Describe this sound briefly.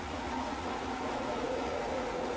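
Hamm 3410 single-drum roller's diesel engine running steadily as the machine drives, a constant hum over the even hiss of heavy rain.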